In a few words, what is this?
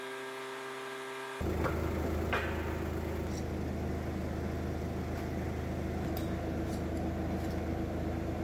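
forklift engine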